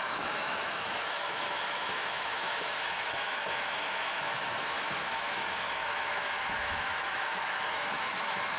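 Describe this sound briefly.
Bosch hot-air heat gun blowing steadily, heating vinyl wrap film so it softens, stretches and sticks.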